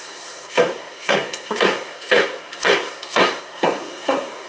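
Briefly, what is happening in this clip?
Kitchen knife slicing mushrooms on a wooden cutting board.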